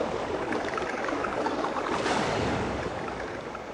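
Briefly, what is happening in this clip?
Backing track of the title sequence.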